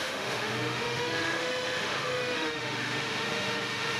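Engine of a forage chopper (grass-chopping machine) running steadily at a constant speed.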